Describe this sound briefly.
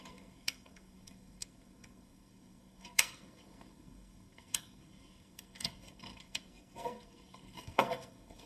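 Hands handling a wire and a small steel spring terminal on the Philips EE2000 kit's plastic chassis: scattered small clicks and light rustles at irregular intervals over near silence.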